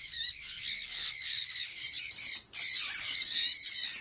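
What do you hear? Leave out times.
Grey parrot squawking loudly and harshly, call after call in rapid succession.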